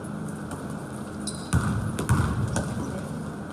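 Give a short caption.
A basketball bouncing on a gym floor.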